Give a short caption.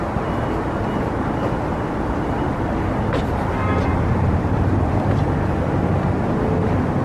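Steady low outdoor rumble of distant traffic and wind.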